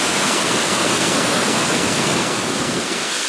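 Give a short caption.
Close-up rush of a large waterfall: a loud, steady roar of white water pouring over rock ledges.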